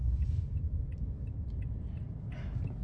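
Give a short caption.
Road and engine noise inside a moving car's cabin.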